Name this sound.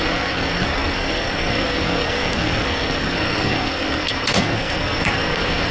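hum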